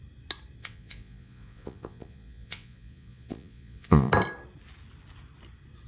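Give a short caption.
Kitchen handling sounds: scattered knocks and clinks of a glass mixing bowl and dishes on a wooden table.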